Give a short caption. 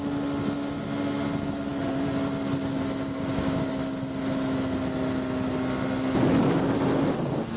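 Enduro dirt bike engine running under way.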